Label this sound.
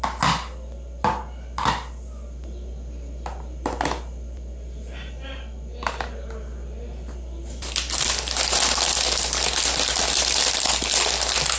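packaging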